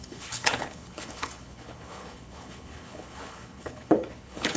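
A few light clicks and knocks, scattered and irregular, over a low steady hum.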